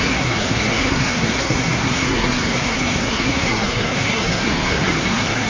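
Rainforest ambience: an even, steady rushing noise with a high, steady insect drone on top.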